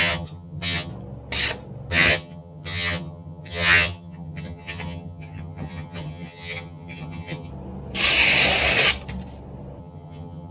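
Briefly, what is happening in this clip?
Kitchen knife slicing through a sheet of magazine paper in a paper-cutting test of its edge. It makes a string of about twenty short, crisp swishes.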